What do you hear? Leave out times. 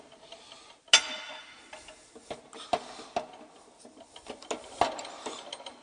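Hydraulic shop press working as a steel slug is pressed into a steel tube for an interference fit.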